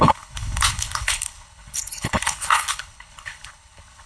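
Utility knife blade cutting and prying at a stiff clear plastic blister pack, giving a run of sharp clicks and plastic crackles over the first three seconds, then quieter handling.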